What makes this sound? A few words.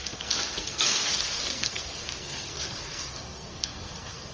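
brush rustling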